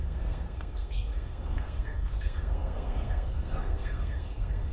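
A steady high-pitched insect drone with short bird chirps scattered through it, over a low rumble.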